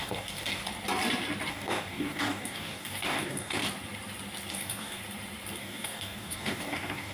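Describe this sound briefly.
Rengginang (sticky-rice crackers) frying in hot oil in a wok with a steady low sizzle, while a perforated metal skimmer clinks and scrapes against the wok at irregular moments as it presses and turns the crackers.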